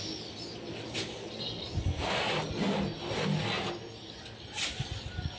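Gloved hands scraping and rustling through compost in a wheelbarrow, with a few light knocks against the pan.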